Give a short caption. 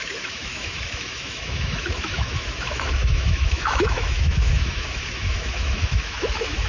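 A hooked fish splashing and thrashing at the surface close to the bank: several separate splashes.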